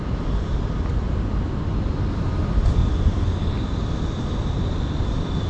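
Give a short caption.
City street ambience: a steady wash of road traffic noise.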